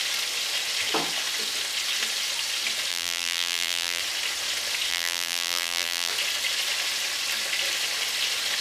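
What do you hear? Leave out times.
Whole fish deep-frying in oil in a round electric pan.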